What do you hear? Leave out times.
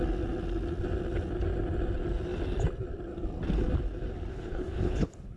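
Yeti SB4.5 mountain bike running fast down a dry dirt singletrack: wind rushing over the camera's microphone and the tyres rumbling over the dirt, with a steady mid-pitched buzz underneath.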